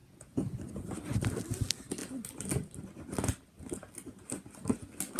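Hands handling packaging close to the microphone: irregular rustles, clicks and knocks.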